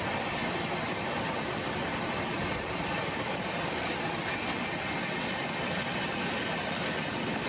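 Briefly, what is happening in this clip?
Loud steady rush of wheels on rail and wind at the open door of a passenger coach running at about 110 km/h.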